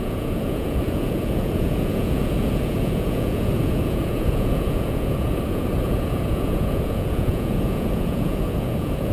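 Steady wind rush and buffeting on the camera's microphone from the airflow of a paraglider in flight.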